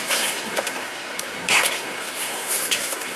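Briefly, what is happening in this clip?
Kittens' claws scratching and scrabbling on a cardboard box as they climb on it and crawl inside, an irregular string of short scratches and light knocks.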